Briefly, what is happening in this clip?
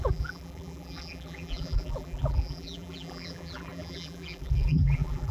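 Scattered short chirps and whistles of birds, with a faint, evenly pulsing high note running underneath and several low thumps.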